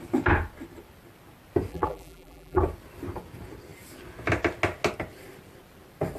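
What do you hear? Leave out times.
Homemade birch plywood quick-release vise being worked by hand: wooden rubbing and sliding as the handle turns and the front jaw moves in and out, between irregular sharp wooden knocks and clunks.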